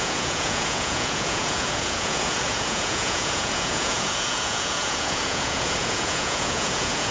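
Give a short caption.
Power grinder running steadily as it grinds down the striking surface of a steel farrier's tool, flattening its rounded dome; an even, unbroken hiss.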